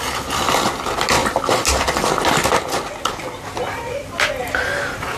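Scattered light clicks and taps of objects being handled on a tabletop, with faint vocal sounds from a woman.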